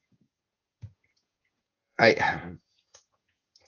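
Mostly dead silence, broken by a brief low thump about a second in, a man's short spoken "I" a little after two seconds, then a sharp click and two tiny ticks near the end.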